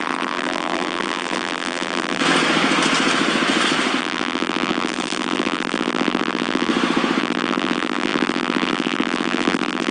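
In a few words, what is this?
engine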